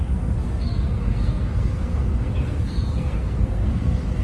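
Outdoor ambience: a steady low wind rumble on the microphone, with several short bird chirps scattered throughout.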